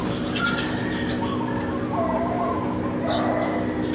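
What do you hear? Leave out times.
Several birds chirping and calling, with short call phrases repeated over and over, over a steady high-pitched whine.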